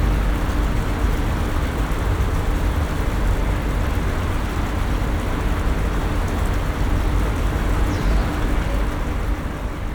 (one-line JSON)
{"title": "Athens, Metropolitan hotel - hotel yard", "date": "2015-11-06 09:57:00", "description": "(binaural) ambience of the hotel yard. a place meant to relax near a fountain in the back of the hotel. but there is a lot of traffic noise trapped here from a nearby expressway as well as from air conditioning units. it was rather impossible to relax and have a quiet conversation. (sony d50 + luhd pm-01)", "latitude": "37.94", "longitude": "23.70", "altitude": "9", "timezone": "Europe/Athens"}